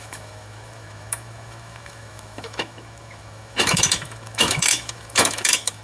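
Simson SR50 scooter being kick-started: about three seconds in, four kicks on the kickstarter, each a loud ratcheting burst roughly a second apart, as the 50cc two-stroke engine is turned over.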